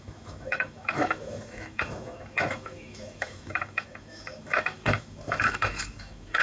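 Small, irregular plastic clicks and taps from the stabiliser jacks of a Centy Toys die-cast fire ladder truck as they are twisted into lock position and pulled down by hand.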